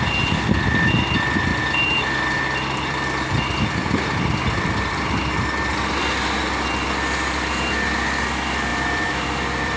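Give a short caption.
Scania diesel engine of a new Marcopolo G7 1800 DD double-decker coach running at low speed as the coach manoeuvres.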